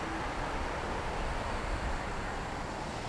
Soundscapes > Urban
LNDN SOUNDS 004
Some sounds from around a slightly busy London neighbourhood, recorded in 2024 with a Zoom H6
ambience, london, street, urban